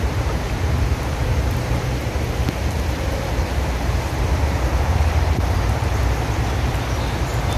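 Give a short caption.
Steady rain falling on pavement, an even hiss with a low rumble underneath.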